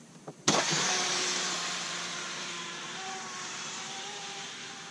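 RC jet boat taking off at full throttle. Its jet pump sprays water with a loud hiss over a steady motor whine. The sound starts suddenly just under a second in, then slowly fades as the boat pulls away.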